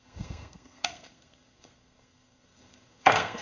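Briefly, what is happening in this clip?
Kitchen utensils knocking: a spatula scraping and tapping against a glass measuring cup over a stainless steel mixing bowl.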